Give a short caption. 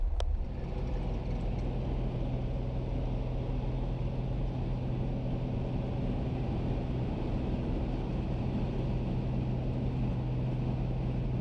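Piston engine and propeller of a single-engine high-wing light aircraft, heard from inside the cabin as a steady, loud drone while the plane rolls over the grass field.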